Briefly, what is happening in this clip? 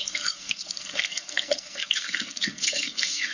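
Handheld shower sprayer rinsing hair over a salon shampoo basin, water spraying onto the head and splashing into the sink.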